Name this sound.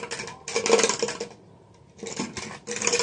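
plastic bottle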